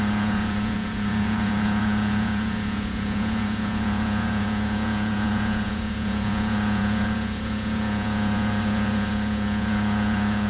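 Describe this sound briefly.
Outboard motor driving a small boat at a steady cruising speed: an even engine hum with an unchanging pitch, under the hiss of the wake and rushing water.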